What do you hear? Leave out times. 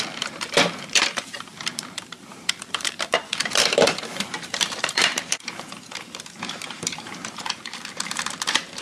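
Hard plastic clicking and clacking as the parts of a large Ultimate Bumblebee Transformers figure are folded, turned and snapped into place by hand, with irregular small clicks throughout.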